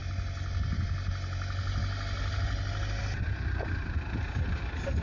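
Mahindra Thar's engine running steadily as a low hum, with irregular low thuds over it.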